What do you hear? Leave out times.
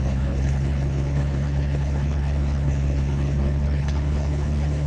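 Honda CB650R's inline-four engine running steadily in first gear on a slow uphill climb.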